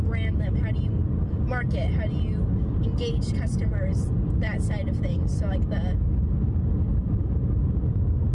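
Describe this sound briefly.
Steady low road and engine rumble inside a moving car's cabin, with a woman's voice talking faintly over it.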